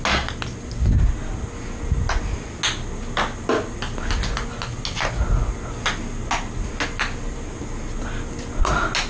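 Ping-pong ball rally: a string of sharp, irregular clicks as the ball is struck by paddles and bounces off the floor and cabinets, with one dull thud about half a second in.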